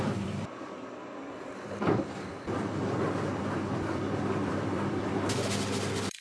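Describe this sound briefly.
Sparkling wine poured into a glass flute, fizzing with a steady hiss, with a few light clinks of glass.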